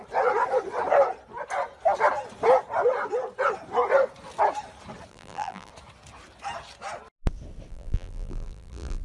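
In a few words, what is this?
dog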